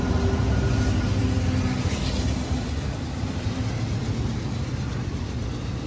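BNSF diesel-electric freight locomotives passing at close range, their engine drone fading over the first few seconds. It gives way to the steady rolling noise of double-stack container well cars going by.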